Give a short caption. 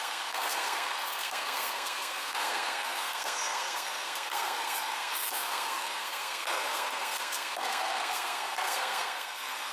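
Tennis rackets striking balls in a rally at the net on an indoor hard court.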